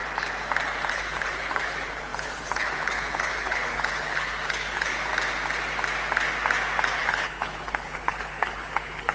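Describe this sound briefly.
Audience applauding.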